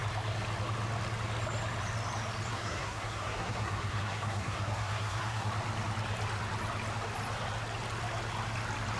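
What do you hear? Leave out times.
Shallow stream flowing over riffles, a steady rushing of water, with a steady low hum under it and a few faint high chirps.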